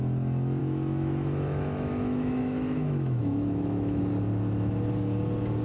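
Ford F-150's 5.0 V8 through a 3-inch Magnaflow exhaust, heard from inside the cab under acceleration with a throaty note. About halfway through, the engine pitch drops as the transmission shifts up, and the note then holds steady.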